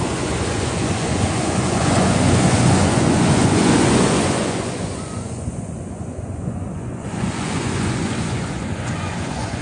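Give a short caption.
Ocean surf breaking and washing up a sandy beach: a steady rushing that swells and eases several times as successive waves come in.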